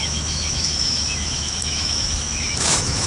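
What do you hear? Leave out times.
Steady high chirring of insects, pulsing without a break.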